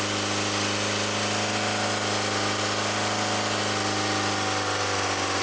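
Mercedes E 220 CDI's four-cylinder diesel engine running steadily with the car standing, giving a loud, even drone. This is the humming fault that the mechanics suspect comes from a worn engine or transmission mount.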